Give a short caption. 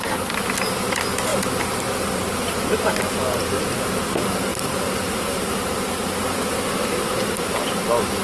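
Honeybee swarm buzzing, a steady many-insect drone, as the swarm clusters on a hive box.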